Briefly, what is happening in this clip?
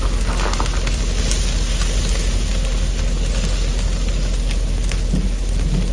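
Chicken drumsticks sizzling over hot charcoal on a grill, a steady crackling hiss.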